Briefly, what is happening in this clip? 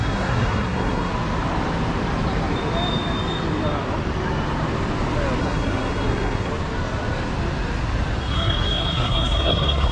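City street traffic noise: cars running along the road.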